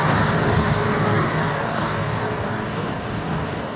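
Mercedes-Benz grain truck and trailer driving away, its diesel engine and tyres fading steadily as it moves off.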